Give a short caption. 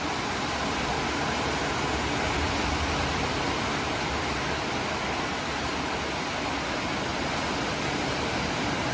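Ocean surf.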